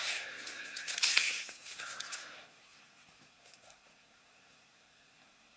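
Rustling and scraping of a tape measure being pulled out and laid along a cloth surface, with a few sharp clicks. It stops about two and a half seconds in.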